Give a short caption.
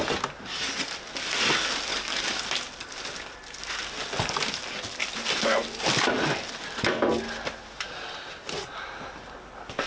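Bandsaw packing being handled: plastic wrap crinkling and polystyrene foam rubbing and creaking as a heavy plastic-wrapped part is lifted out of the box and set down, with a few sharp knocks along the way.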